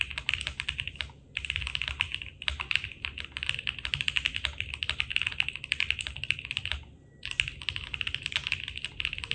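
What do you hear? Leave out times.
Typing on a Monsgeek M1 aluminium mechanical keyboard fitted with lubed Gateron Milky Yellow Pro linear switches, modded stabilizers and CRP Cyrillic R3 keycaps.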